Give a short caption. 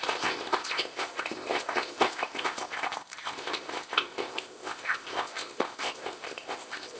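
Close-miked wet chewing.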